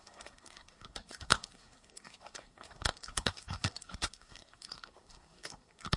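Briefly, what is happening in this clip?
A dog eating slowly from its bowl.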